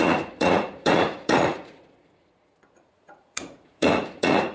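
Hammer blows on a steel socket extension, driving tight press-fit wheel studs into a truck's front rotor hub, each blow a sharp metallic clank with a short ring. There are four blows in quick succession, a pause of about two seconds, then three more.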